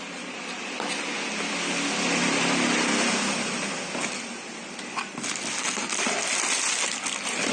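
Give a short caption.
Cardboard lens box being opened by hand: a few taps and clicks, a long sliding rustle of the cardboard swelling and fading.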